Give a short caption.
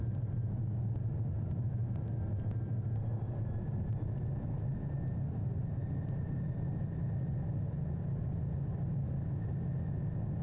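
Electric tram running along its track, heard from inside just behind the driver's cab: a steady low rumble of wheels on rails.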